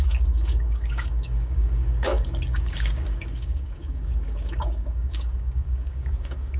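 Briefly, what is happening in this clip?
Water running and dripping from a hose onto wet banana leaves, with wet handling sounds and short knocks as goat stomach and intestines are pulled apart.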